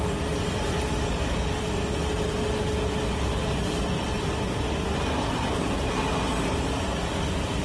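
Steady low rumble and hum of running machinery, with a faint steady tone and no distinct strokes or impacts.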